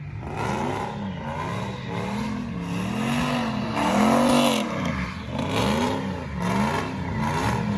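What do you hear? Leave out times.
Pickup truck engines revving up and falling back over and over as the trucks spin donuts, with the rush and squeal of spinning tyres on asphalt.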